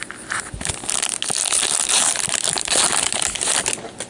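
Plastic wrapper of an Upper Deck Tim Hortons hockey card pack crinkling and tearing as gloved hands rip it open, a dense crackle from about a second in until near the end.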